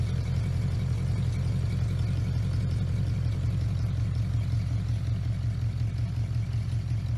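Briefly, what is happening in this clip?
Ford flathead V8 with twin carburettors idling steadily with an even beat.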